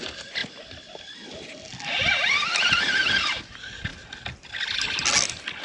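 Fishing line hissing off a spinning reel's spool as a baited rig is cast, lasting about a second and a half, then a shorter, higher hiss about four and a half seconds in.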